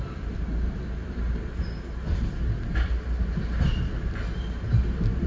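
Metro-North commuter train running along the tracks, heard from inside a passenger car: a steady low rumble with a few light, irregular clicks.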